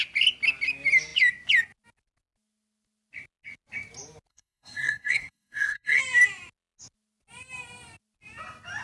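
Greater green leafbird (cucak ijo) singing loudly: quick, varied notes and gliding phrases, breaking off about one and a half seconds in and taking up again a second and a half later.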